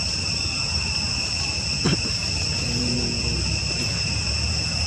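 Insects droning steadily at two high pitches, with a faint short low sound about two seconds in.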